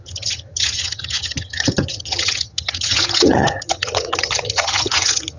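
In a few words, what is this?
rustling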